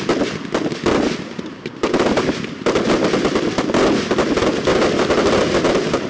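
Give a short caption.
Fireworks salute finale: a dense, nearly continuous barrage of loud salute bangs.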